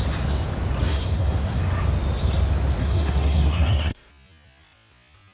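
Outdoor countryside ambience: a steady high insect drone over a low wind rumble, with a few faint bird chirps. It cuts off suddenly about four seconds in to near silence.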